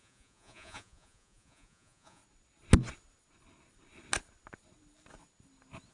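Handling noise from a spinning rod and reel held close to the camera: a few sharp knocks, the loudest about two and a half seconds in, others about four seconds in and near the end, with faint rubbing and clicks between.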